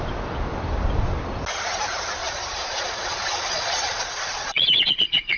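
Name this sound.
animal call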